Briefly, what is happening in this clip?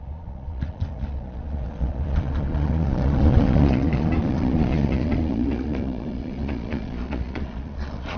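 Diesel locomotive passing close by at the head of a passenger train.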